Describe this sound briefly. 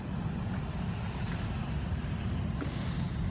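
Steady low outdoor rumble.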